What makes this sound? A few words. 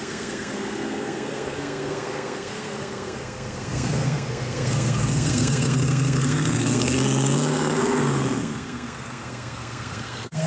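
passing car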